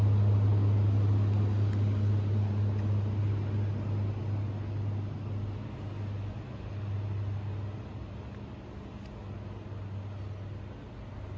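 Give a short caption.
Floatplane's propeller engine droning on the water, fading as the plane moves away.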